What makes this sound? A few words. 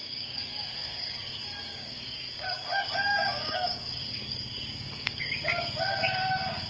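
rooster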